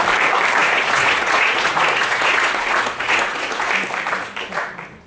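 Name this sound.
audience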